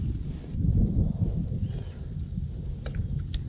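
Footsteps pushing through thick weeds on a pond bank, with rustling and a low uneven rumble, and a few light clicks late on.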